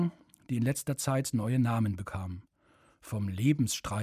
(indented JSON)
{
  "title": "regnitzlosau - gruener baum",
  "date": "2009-08-18 17:27:00",
  "description": "Produktion: Deutschlandradio Kultur/Norddeutscher Rundfunk 2009",
  "latitude": "50.30",
  "longitude": "12.05",
  "altitude": "515",
  "timezone": "Europe/Berlin"
}